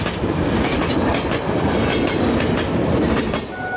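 A rolling rumble with many irregular sharp clattering clicks, like wheels running over rail joints. Near the end, a steady horn begins.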